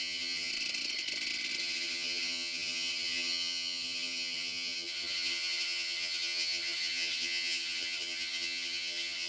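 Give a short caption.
Enduro dirt bike engine running under throttle, heard loud and close from a camera mounted on the bike, its pitch rising and falling as the rider works the trail.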